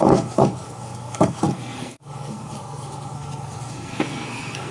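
A few short paintbrush strokes of chalk paint scratching over a textured figure, then faint steady room hum with a small click.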